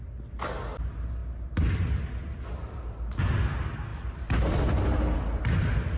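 Basketballs bouncing on a hardwood gym court: about six separate, irregularly spaced thuds, each with a ringing echo from the large hall.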